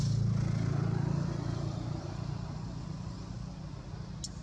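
Low engine rumble of a passing motor vehicle, loudest in the first second and a half and then fading, with one sharp click near the end.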